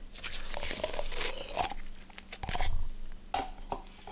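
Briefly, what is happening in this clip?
Slime being squeezed and kneaded in the hands close to the microphone: irregular squishes and crackling pops.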